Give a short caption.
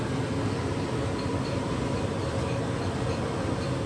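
Steady low roar of the gas burner heating the stall's pot of boiling water for the noodles, unbroken throughout.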